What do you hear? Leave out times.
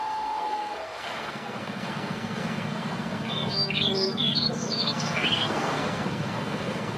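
Steady rushing noise, like surf or wheels on pavement.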